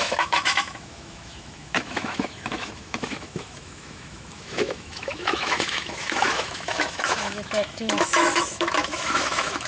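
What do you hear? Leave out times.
Handling sounds of bait preparation: a plastic bottle crinkling as bait is shaken out of it, and a steel plate scraping and clinking as the bait is mixed by hand, in irregular bursts.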